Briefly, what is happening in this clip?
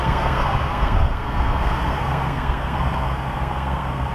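EP20 electric locomotive hauling a passenger train past at speed: a rising rush of wheels on rails.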